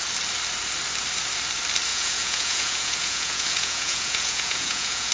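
Beef skirt steaks sizzling steadily as they sear in a hot cast-iron grill pan.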